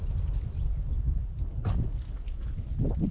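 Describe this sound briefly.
Wind buffeting the microphone with a steady low rumble, over irregular footsteps on a concrete walkway.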